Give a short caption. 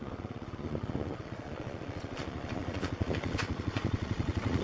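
Side-by-side utility vehicle's engine running steadily while driving on a gravel road.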